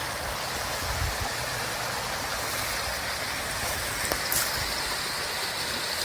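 Steady rushing of a flowing stream, with a few brief low rumbles on the microphone.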